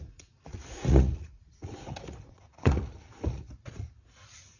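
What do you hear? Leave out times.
Air Jordan 11 sneakers being handled and set down on a wooden tabletop: a series of knocks and thunks mixed with rustling. They come in two bursts.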